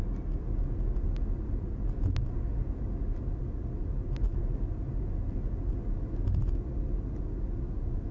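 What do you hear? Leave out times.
Moving car heard from inside the cabin through a dashcam's microphone: a steady low rumble of engine and tyres on the road, with light clicks and rattles in the first part.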